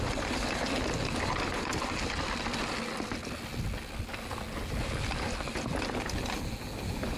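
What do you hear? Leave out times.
Mountain bike riding fast down a rocky trail: wind buffeting the action camera's microphone in a steady rush, with the tyres crunching over stones and the bike rattling.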